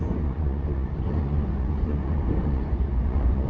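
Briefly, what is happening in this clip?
JR East E233-5000 series electric train running at speed, heard from inside the passenger car: a steady, loud rumble of wheels on rail and car body.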